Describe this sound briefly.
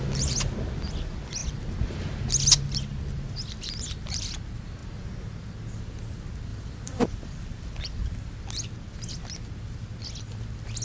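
European starlings feeding at close range, giving short chirps and clicks scattered irregularly throughout, over a low steady rumble.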